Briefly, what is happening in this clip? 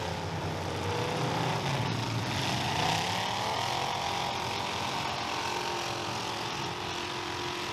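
Several full-size demolition derby cars' engines revving hard and unevenly, their pitch climbing and falling over and over as the cars back up and charge. Sudden crunching hits of metal on metal come as the cars ram each other, several close together early on and more later.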